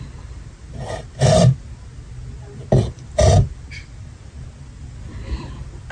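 Lid of a cooking pot lifted off and scraped against the pot's rim: two short scrapes about two seconds apart, with a sharp click just before the second.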